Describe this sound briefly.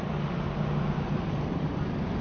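Car driving on a motorway: steady rush of tyre and wind noise.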